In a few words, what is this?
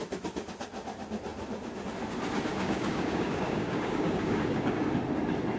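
freight train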